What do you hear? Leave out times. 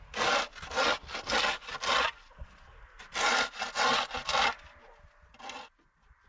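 Rusty shovel blade scraping packed snow and ice off a concrete step, in runs of three to five quick strokes with short pauses between.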